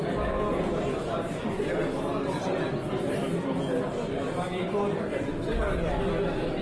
U Huberta, Český Těšín, Czech Republic - (-156) Busy restaurant u Huberta
Stereo recording of a busy restaurant: on the Czech side of Cieszyn, but full of polish people due to the film festival "Cinema on the Border".
Recorded with Zoom H2n